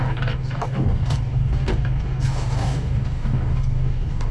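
A boat's motor idling with a steady low hum, with scattered short knocks over it.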